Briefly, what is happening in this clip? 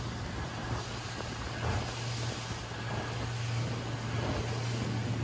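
Motorboat under way: the engine's steady drone, with wind buffeting the microphone and water splashing against the hull.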